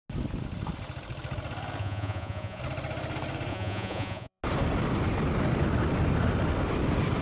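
Motorcycle engine running during a ride, heard from the seat behind the rider, as a steady low rumble. Two sudden cuts break it, and after the second, about four and a half seconds in, it is louder with wind noise on the microphone.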